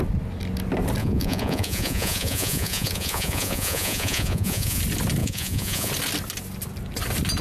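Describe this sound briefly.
Knocks and clatter of household items being shifted and packed into an SUV's open cargo area, over a steady low rumble.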